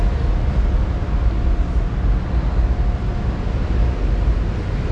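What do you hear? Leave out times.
Steady low rumble of background noise in a large warehouse-style store, with no distinct events standing out.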